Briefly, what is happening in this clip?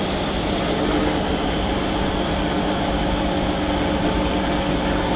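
Spiral paper tube winding machine running steadily, a mechanical drone with a faint electric motor hum.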